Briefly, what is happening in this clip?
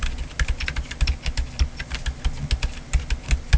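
Continuous typing on an Akko ACR Top 40 acrylic-cased 40% keyboard with Akko Fairy silent linear switches and SA profile double-shot ABS keycaps. The keystrokes are mostly low thuds.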